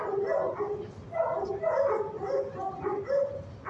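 Several shelter dogs barking and yipping without a break, their barks at different pitches and overlapping.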